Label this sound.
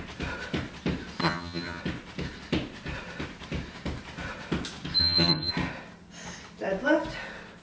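footsteps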